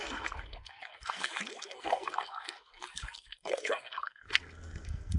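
Kayak paddle strokes: the double-bladed paddle dipping and pulling through the water, with irregular splashes and drips off the blades. A low rumble comes in near the end.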